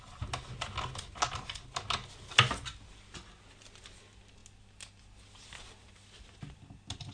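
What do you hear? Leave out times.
Irregular light clicks, taps and rattles of hard plastic as the Dyson V11's cyclone and motor housing is handled and worked on by hand.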